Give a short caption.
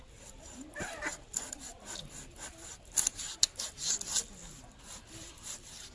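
A mrigal carp being scaled against the serrated head of an upright bonti blade.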